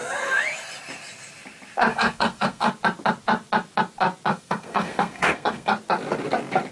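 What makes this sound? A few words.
laughter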